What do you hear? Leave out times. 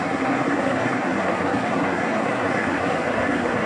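Hyster container top loader's diesel engine running steadily under test while its mast and spreader are worked.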